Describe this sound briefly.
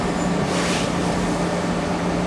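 Steady low room hum over a faint hiss.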